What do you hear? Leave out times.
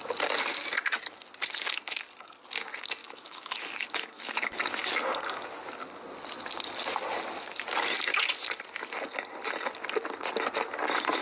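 Close-up wet chewing of spicy cheese-filled sausages: sticky, squishy mouth sounds with many small clicks, coming in uneven bursts as bites are taken and chewed.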